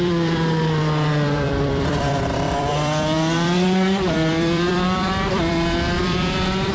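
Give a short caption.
KTM 85 SX two-stroke single-cylinder engine, heard from on board the bike as it laps. Its pitch climbs and drops again and again as the bike accelerates, changes gear and backs off for corners.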